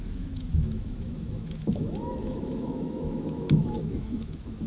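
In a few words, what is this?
wind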